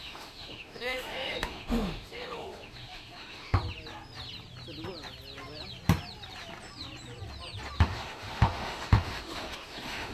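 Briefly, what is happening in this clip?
A basketball being played on a dirt court: the ball thuds now and then as it is dribbled and shot, with a few shouts from the players. Under it runs a constant high chirping of birds.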